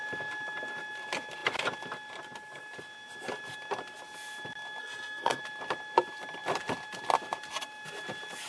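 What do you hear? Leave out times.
Scattered plastic clicks, knocks and rattles as a car stereo and the plastic dash trim bezel around it are handled and pushed into place in the dashboard.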